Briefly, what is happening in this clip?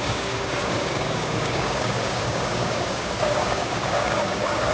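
Outboard motorboat engines running, over a steady wash of water and waves.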